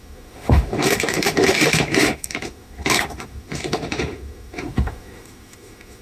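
Close handling noise from small objects being picked up and moved: a quick run of clicks, rattles and rustles about half a second in, lasting under two seconds, then a few shorter clicks and rustles.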